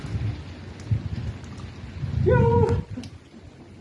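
Steady hiss with low rumbling and a few faint taps, and a man's short shout of 'Yo' about halfway through, the loudest sound.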